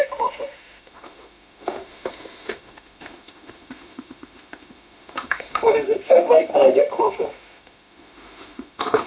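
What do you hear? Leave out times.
A craft knife scoring and cutting a thin plastic lid: light scratches and clicks.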